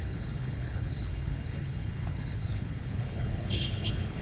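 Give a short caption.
Busy road traffic of motorbikes and cars passing close by, engines running in a steady low rumble.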